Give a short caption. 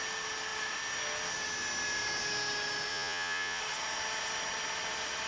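DeWalt router on a Bob's E3 CNC machine running at speed, its quarter-inch down-cut spiral bit cutting purpleheart hardwood: a steady high whine over constant cutting noise, the pitch wavering slightly now and then.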